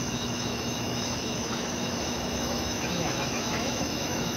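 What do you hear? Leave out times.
Crickets chirping in a steady, evenly pulsing trill over a faint low hum.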